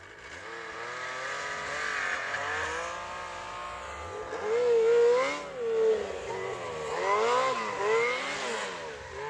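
Ski-Doo snowmobile engine revving hard in deep snow, its pitch swinging up and down again and again as the throttle is worked. It builds from faint at the start and is loudest in the second half.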